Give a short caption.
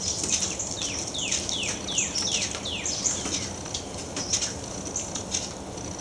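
Small songbirds chirping in runs of quick, high, downward-slurred notes that come and go throughout, over a steady low background noise.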